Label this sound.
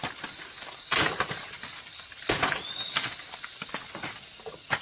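bird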